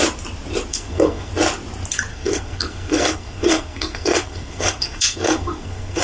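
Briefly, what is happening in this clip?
A person chewing raw cucumber.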